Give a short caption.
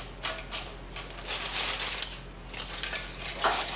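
Crisp fried tortilla chips being picked up and laid into a glass baking dish: irregular crackling rustles and light clicks against the glass.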